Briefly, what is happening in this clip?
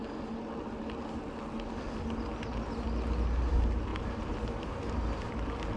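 A bicycle rolling along a trail.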